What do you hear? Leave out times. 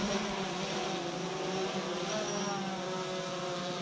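DJI Phantom 4 quadcopter's propellers buzzing overhead, a cluster of steady tones that drift up and down in pitch as the four motors change speed.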